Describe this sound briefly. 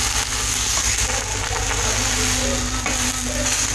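Omelette sizzling in an aluminium frying pan, with a slotted spatula repeatedly scraping and knocking against the pan.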